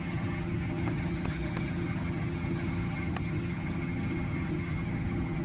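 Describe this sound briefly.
Boeing 767-300ER jet engines running at taxi power, heard from inside the passenger cabin.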